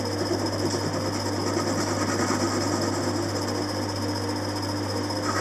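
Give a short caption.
Small metal lathe running with a steady motor hum while it turns a cast flywheel.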